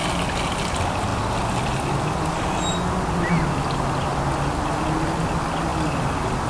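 Gasoline pouring from a plastic gas can through its spout into a lawn mower's fuel tank, growing louder and more uneven about two and a half seconds in.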